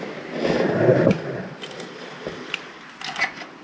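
Handling noise from caulking a baseboard: a soft rustling scrape about half a second in that ends in a sharp click, then a few faint ticks.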